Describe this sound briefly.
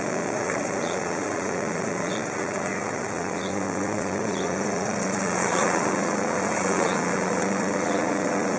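A honeybee swarm buzzing: a steady, dense hum of many wingbeats.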